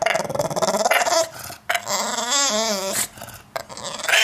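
English bulldog grumbling and growling in protest at being kept off the couch, with a longer whining call that wavers up and down in pitch about two seconds in and a short grunt near the end.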